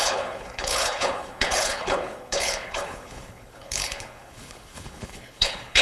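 Hand socket ratchet wrench clicking in a series of short strokes, with pauses between them, as half-inch bolts are tightened into a steel workbench frame.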